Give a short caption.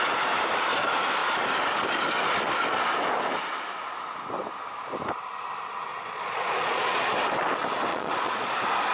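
Intermodal freight train rolling past close by behind an electric locomotive: steady loud rolling noise of the wagons' wheels on the rails with wheel clatter and a continuous high ring from the wheels.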